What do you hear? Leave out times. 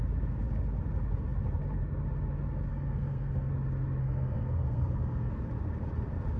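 Steady low rumble of a car's tyres and engine heard from inside the cabin while driving at road speed.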